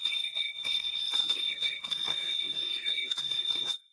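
Audio feedback in a web-conference's sound: a loud, steady high-pitched whistle with a weaker lower tone alongside it, over rough crackling. It cuts off abruptly at the end.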